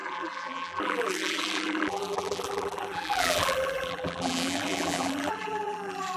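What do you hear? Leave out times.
Porsche 997 GT3 rally cars' flat-six engines revving hard at full throttle, the pitch climbing and dropping back again and again through gear changes.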